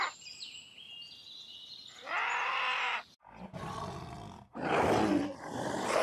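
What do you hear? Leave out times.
Wild animal calls: two loud, harsh, raspy calls with high bird chirps between them.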